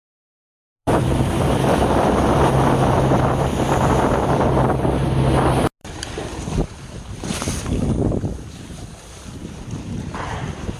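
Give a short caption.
Wind buffeting the microphone over choppy sea waves.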